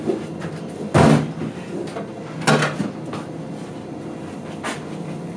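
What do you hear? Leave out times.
A heavy wooden-cased reel-to-reel tape recorder (Akai 1700) being set down on a wooden desk.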